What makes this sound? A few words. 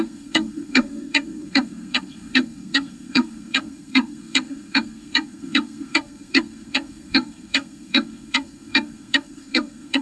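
clock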